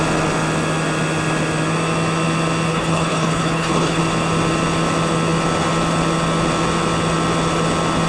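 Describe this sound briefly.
Skywalker FPV plane's electric motor and propeller running at steady cruise, picked up by the onboard camera, with air-rush noise. The drone holds a constant pitch.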